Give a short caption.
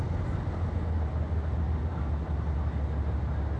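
Steady low drone of a city bus's drivetrain and road noise, heard from inside while riding.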